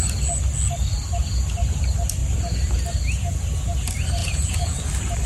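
Outdoor nature ambience: a steady low rumble with birds chirping and a short animal call repeating evenly about two or three times a second.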